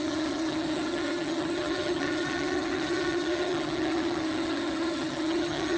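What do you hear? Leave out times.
Brushless motors and 5-inch bullnose propellers of a ZMR racing quadcopter whining steadily in flight, heard close up from the camera on board.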